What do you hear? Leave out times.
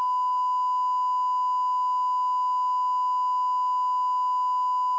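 Steady 1 kHz sine test tone, the reference tone played with broadcast colour bars, holding one unchanging high-pitched note.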